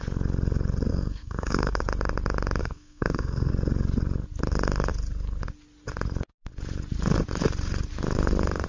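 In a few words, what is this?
cat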